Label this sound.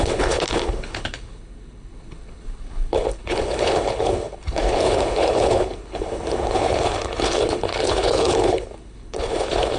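beans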